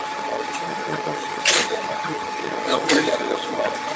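Two short, crisp handling sounds at a fly-tying bench, about one and a half and three seconds in, as the thread is finished off on the fly. Under them run a steady high-pitched electrical hum and faint low murmuring.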